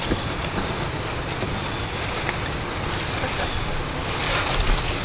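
Insects droning in a steady, high-pitched chorus, with two short higher chirps about three and a half seconds in, over a low rumble.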